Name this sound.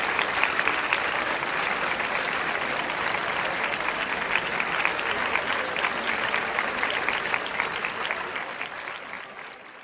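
crowd applause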